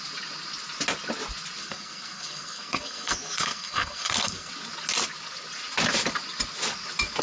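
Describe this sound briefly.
Hand tool striking the top of a wooden log stump, hollowing it out into a mortar: a run of sharp, irregular knocks.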